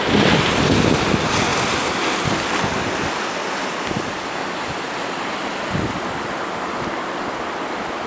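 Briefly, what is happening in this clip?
Surf washing in over shoreline rocks, a steady rush of breaking waves, with wind buffeting the microphone.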